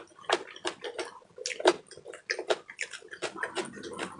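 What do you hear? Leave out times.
Wet chewing and lip-smacking of saucy pork and chicken adobo, eaten by hand: many irregular smacks and clicks.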